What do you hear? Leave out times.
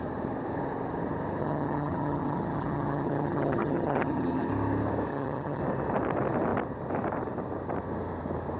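Bajaj Pulsar motorcycle engine running under way, heard from the rider's seat, with road and wind noise.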